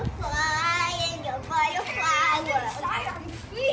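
A child singing in two short, wavering phrases: one about half a second in, another about two seconds in.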